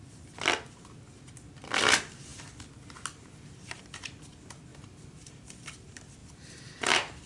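Tarot deck being shuffled by hand: three short bursts of cards rustling against each other, about half a second in, about one and a half seconds in and near the end, with light card clicks in between.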